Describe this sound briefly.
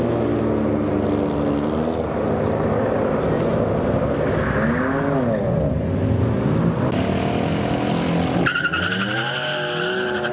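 Diesel pickup trucks drag racing.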